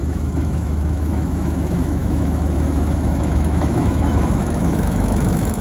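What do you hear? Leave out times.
Small diesel locomotive running as it hauls a carriage past, with a steady low engine hum.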